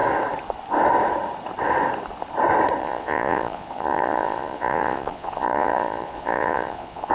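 A man breathing hard and fast, out of breath, in regular noisy breaths about one and a half a second.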